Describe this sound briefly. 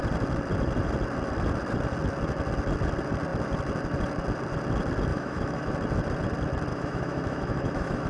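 Motorcycle being ridden on a gravel road: the engine runs at a steady pitch under a constant rushing noise.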